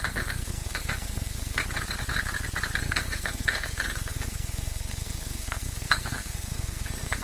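Typing on a computer keyboard: irregular runs of quick key clicks with short pauses between them, over a steady low hum.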